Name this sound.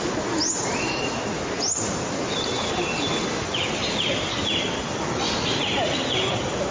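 bird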